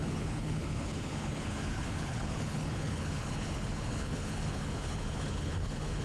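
Van engine and road noise heard from inside the cabin while driving: a steady drone with a constant low hum.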